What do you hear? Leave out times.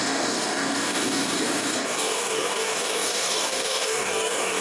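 Bench grinder running with an aluminum block held against its wheel, grinding the sharp machined edges off to round them. The grinding gets harsher and louder in stretches as the block is pressed harder to the wheel.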